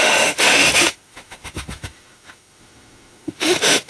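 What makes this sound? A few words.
drill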